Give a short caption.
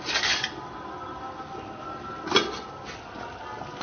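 Stainless-steel dishes clattering.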